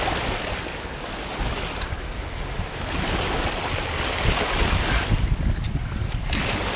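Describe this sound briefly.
Shallow surf washing and foaming in surges, with wind buffeting the microphone in a heavy low rumble.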